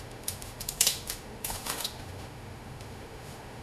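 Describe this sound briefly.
Snow crab legs being cracked and cut open with crab shears and by hand, close to the microphone.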